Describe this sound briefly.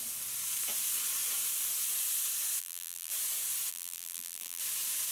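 Flap steak sizzling on the grate of a Weber charcoal kettle grill over hot coals, a steady hiss, with a few faint clicks of metal tongs as the meat is turned.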